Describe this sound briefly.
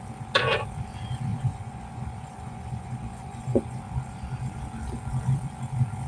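Steady faint hum over a low, uneven rumble.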